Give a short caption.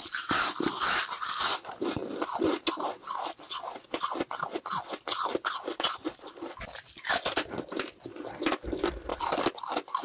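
Close-miked teeth crunching and chewing frosty balloon ice: a dense, rapid crackle of crunches with a few louder bites.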